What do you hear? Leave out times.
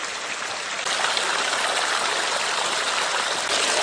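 Water of a pondless waterfall splashing and trickling over stones into a small rock basin, a steady rush that abruptly grows louder or quieter several times.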